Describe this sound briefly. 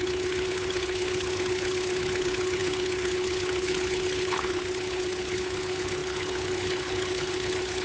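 Hyundai Elantra 1.6 four-cylinder engine idling roughly with a misfire, shaking, later traced to a dead ignition coil on cylinder 4. A steady tone hums over the engine throughout, with a couple of faint clicks.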